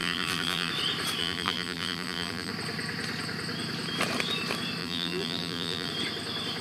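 Insects chirping and buzzing steadily in high grass, with a few sharp clicks scattered through.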